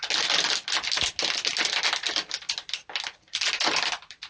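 Plastic wrapping of a Pikmi Pops toy packet crinkling and crackling as it is pulled open by hand, a dense run of rustles that thins to a few quick clicks near the end.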